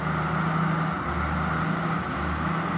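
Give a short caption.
Heavy diesel engine of a wheel loader running steadily under load, its low drone shifting a little in pitch and level as the machine works.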